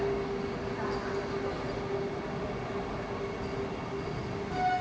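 Vande Bharat Express electric trainset rolling past the platform, a steady rumble with a constant hum, and a brief higher tone near the end.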